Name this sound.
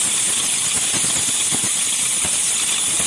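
hiss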